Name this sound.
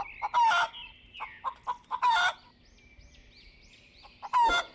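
fowl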